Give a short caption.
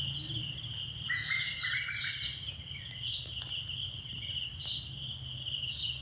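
Forest morning chorus: many birds chirping and trilling over a steady drone of insects.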